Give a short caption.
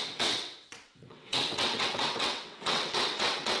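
Luxury vinyl planks being laid and locked together by hand on a subfloor: repeated bursts of rapid knocks and clacks, with short pauses between them.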